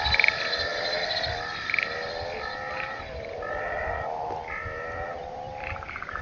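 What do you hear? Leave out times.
A frog chorus.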